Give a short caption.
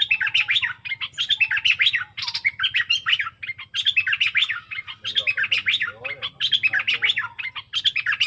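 Caged bulbul, the bird Thai keepers call nok dok taeng, singing hard with quick chirping phrases delivered back to back, each a burst of rapid notes with only brief pauses between.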